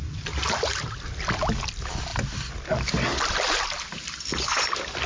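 Water splashing and sloshing around a canoe, with irregular knocks on the hull, over a low rumble of wind on the microphone.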